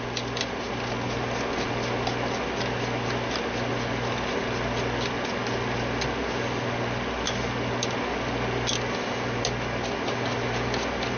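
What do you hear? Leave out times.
Small parts of a partly disassembled oscillating fan being handled and fitted back together.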